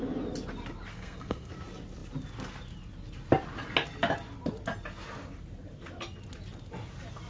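Sharp metallic clanks of blacksmith's tongs and hot leaf-spring steel knocking on a steel anvil. There is a quick run of about five clanks a few seconds in and a single one near the end.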